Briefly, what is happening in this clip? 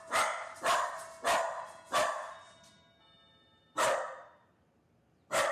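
Puppy barking at the doorbell.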